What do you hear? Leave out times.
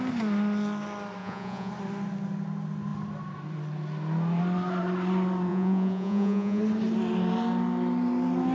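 Mitjet race cars' Renault 2.0-litre four-cylinder engines at racing speed, one car after another in short passes. The engine note climbs under acceleration and drops at each gear change or lift.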